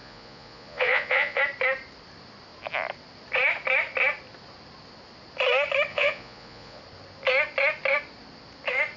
Frogs chirping, Ecological pool
Zoom H2n MS+XY